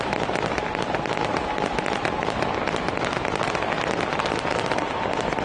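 Fireworks crackling: a dense, irregular run of many sharp pops and crackles close together.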